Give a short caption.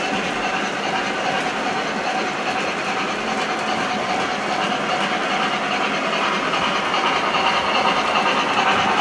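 MTH Premier O gauge Heavy Pacific steam locomotive and a long train of loaded military flat cars running on three-rail track.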